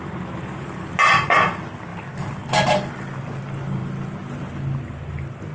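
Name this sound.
pot lid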